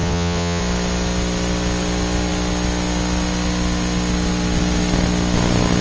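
Steady hiss with a low electrical hum, the kind of noise a recording carries before any sound begins; the hum shifts slightly near the end.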